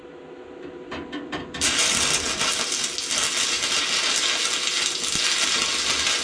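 Stick (arc) welder tacking steel: a few sharp clicks as the rod is struck, then a steady arc crackle from about one and a half seconds in.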